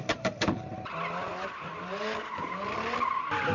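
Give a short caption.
Car engines revving hard during burnouts and drifts, with tyres screeching as they spin on the pavement.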